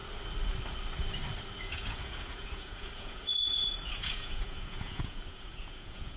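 Alpine coaster sled rolling along its metal rails with a steady rumble and clatter as it leaves the start station. A short high beep sounds about three seconds in, followed by a sharp clack.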